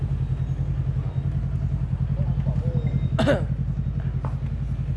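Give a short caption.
A motorcycle engine idling steadily close by, a rapid even pulse that never rises or falls.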